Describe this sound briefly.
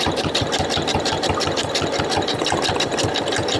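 Domestic sewing machine stitching fast in free-motion quilting. The needle and spring-loaded hopping foot beat a quick, even rhythm over the motor's hum.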